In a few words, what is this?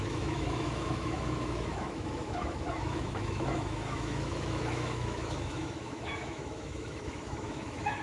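motorcycle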